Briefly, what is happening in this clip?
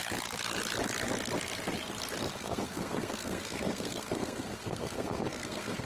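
Ford Model T's four-cylinder engine running at road speed, heard from inside the open car, its firing pulses mixed with wind on the microphone.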